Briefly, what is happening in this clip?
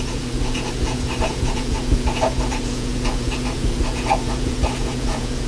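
Felt-tip marker writing on paper.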